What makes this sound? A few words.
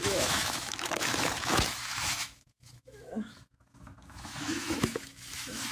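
plastic bag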